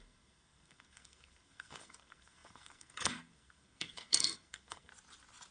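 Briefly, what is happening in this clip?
Handling of hair clipper packaging: a plastic tray and plastic comb guards knocking and clicking against a table, with some rustling, in scattered short bursts.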